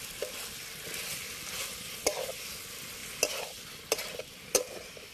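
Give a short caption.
Chicken and green peppers sizzling as they fry in a steel kadai.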